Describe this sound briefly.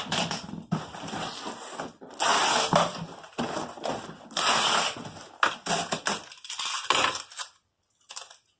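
Packing tape pulled off its roll in several long screeching stretches and pressed onto a cardboard box, with hands rubbing over the box between pulls.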